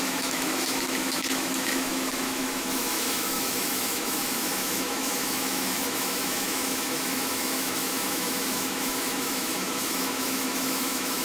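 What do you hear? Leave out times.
Aerosol spray can of filler primer hissing in on-and-off bursts as it is sprayed onto a steel engine oil pan, over a steady low hum.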